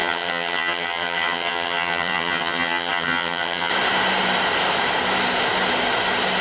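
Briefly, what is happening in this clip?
Quadcopter's electric motors and propellers whining steadily, picked up by the camera mounted on the craft: an even drone with several held tones over a constant rush.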